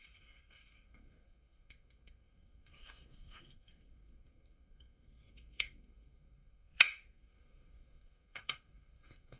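A plastic stick scrapes and crumbles pressed eyeshadow powder in a plastic compact, with soft gritty scratching. This is followed by a few sharp plastic clicks as the compact is closed and handled. One click a little past halfway is much louder than the rest.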